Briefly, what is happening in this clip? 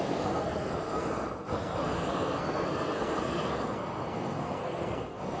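Paint spray gun spraying primer onto cast-iron tractor axle parts.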